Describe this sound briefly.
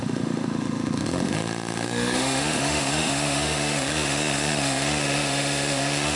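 CHING YEE CY80 mini cultivator's small engine running at low speed.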